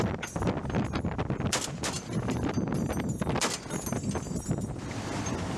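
Several sharp machine-gun shots at irregular intervals from a boat-mounted weapon station, over a continuous low rumble.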